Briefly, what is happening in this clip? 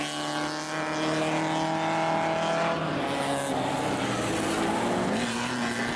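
Several 1600 cc off-road race buggy engines revving hard, their pitch repeatedly climbing and dropping as they accelerate and shift gears, with two or more engines overlapping at once.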